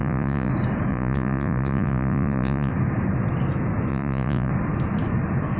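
Steady low drone of a car driving along a road, heard from inside the cabin, with faint scattered ticks.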